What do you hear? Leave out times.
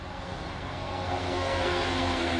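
Emergency vehicles driving along a motorway, with steady engine and tyre noise.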